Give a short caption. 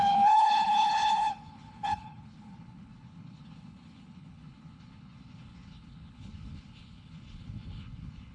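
TKt48 steam tank locomotive and its train running past, growing louder as it approaches.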